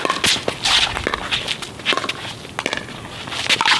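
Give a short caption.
Doubles pickleball rally: paddles strike the plastic ball in sharp, irregularly spaced clicks, mixed with players' footsteps and shoe scuffs on the hard court.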